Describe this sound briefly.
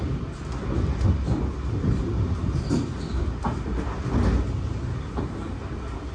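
NSW TrainLink V set intercity carriage running along the track, a steady loud rumble with several sharp clacks of the wheels over rail joints and pointwork.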